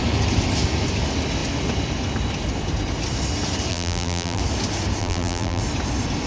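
Steady low rumble of a motor vehicle running close by.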